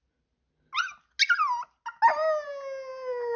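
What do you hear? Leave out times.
Pomeranian howling and whining in separation distress after its owner has left home.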